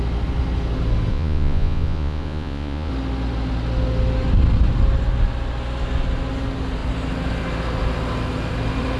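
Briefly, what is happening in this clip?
CAT M314F wheeled excavator's diesel engine and hydraulics working, the hydraulic whine rising and falling as the boom and bucket move.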